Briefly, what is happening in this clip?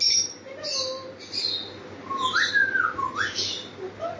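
Congo African grey parrot making a string of short sharp clicks and chirps, mixed with brief whistled notes that glide up and down.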